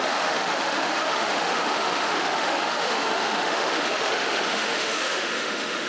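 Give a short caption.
Valley stream flowing.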